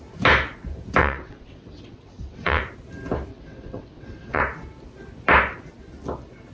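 Kitchen knife chopping cooked chicken on a wooden cutting board: about seven uneven knocks of the blade striking the board.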